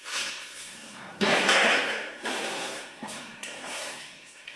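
Rustling and light knocks of bags, a board and tools being handled and lifted off a tiled floor, loudest as a rustling burst about one and a half seconds in.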